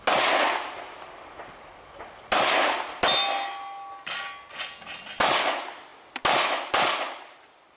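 Handgun fired six times at uneven intervals, each loud crack trailing off in a long echo, with a few fainter cracks in between. A metallic ring follows the third shot.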